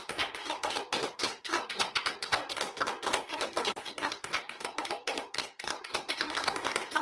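Applause: many hands clapping together, dense and steady.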